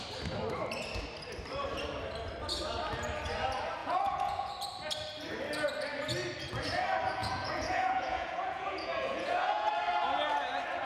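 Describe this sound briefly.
Basketball game in a gymnasium: a ball being dribbled on the hardwood court amid players and spectators calling out, all echoing in the large hall.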